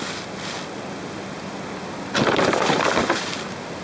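A measuring spoon scooping granulated sugar: a short crunchy, crackling rattle about two and a half seconds in, lasting about a second.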